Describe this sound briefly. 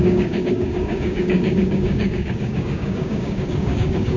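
Steam train running at speed, heard from an open coach window: a steady rumble and clatter of wheels on rails, with the 01 150 steam locomotive working ahead.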